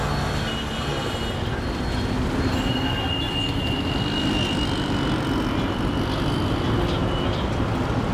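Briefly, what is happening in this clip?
Busy mixed road traffic: engines of a bus, motorbikes, auto-rickshaws and cars running in a steady din.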